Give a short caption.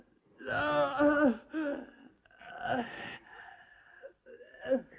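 An injured man groaning and moaning in pain, in strained, drawn-out cries with gasping breaths between them.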